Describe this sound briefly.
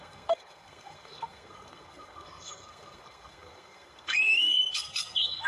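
Bali myna calling.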